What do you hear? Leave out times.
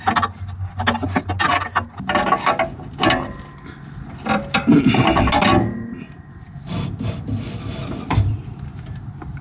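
Socket ratchet clicking in quick runs as bolts are tightened on the underside of a riding mower's deck.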